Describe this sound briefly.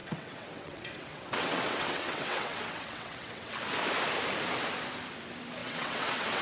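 Sea waves washing onto a beach.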